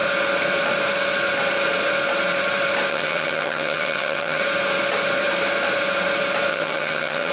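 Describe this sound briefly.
A machine running with a steady hum made of several held tones, and faint irregular ticking and crackling throughout.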